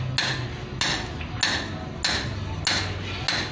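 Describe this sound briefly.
Hammer striking a metal rod in a steady rhythm.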